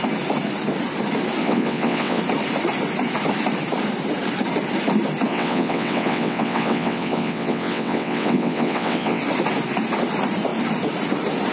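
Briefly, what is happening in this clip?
Freight train of covered boxcars rolling steadily past close by: a continuous rumble with the dense clatter of steel wheels running over the rails, even in level throughout.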